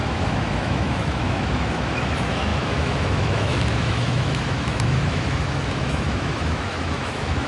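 Steady city traffic noise: a low rumble of passing vehicles on nearby streets.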